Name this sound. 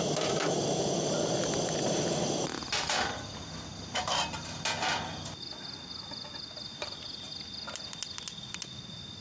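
gas stove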